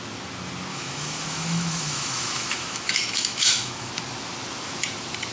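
Sharp clicks of a CNC metal slide for a Marushin Glock 21 pistol being handled: a quick run of four clicks about three seconds in, then one more click about two seconds later.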